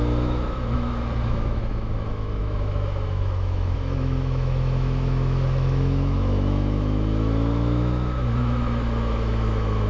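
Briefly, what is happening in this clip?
BMW R1200GS LC's liquid-cooled boxer twin engine running under way. Its pitch rises and falls several times as the rider accelerates and eases off.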